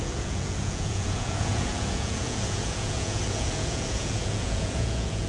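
Steady roadside traffic noise: a continuous rumble and hiss from passing vehicles, with no single event standing out.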